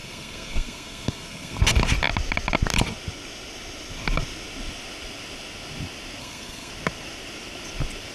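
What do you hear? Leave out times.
A small creek cascade rushing steadily and faintly, under a series of close clicks and knocks.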